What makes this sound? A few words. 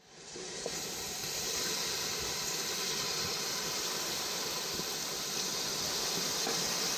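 hiss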